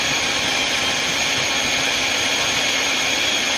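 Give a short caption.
March magnetic drill's 1400-watt motor running at low speed under load as a 38 mm annular cutter bores into 28 mm steel plate. A steady motor whine over the grinding of the cut.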